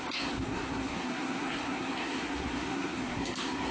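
Steady hum of a room fan, with a few short, sharp clicks and taps as a roll of paper tape and a pair of scissors are handled on a glass tabletop; the loudest clicks come about a third of a second in and near the end.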